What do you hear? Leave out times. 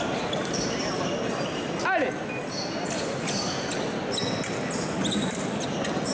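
Fencing footwork in a large hall: shoes squeaking and stamping on the piste.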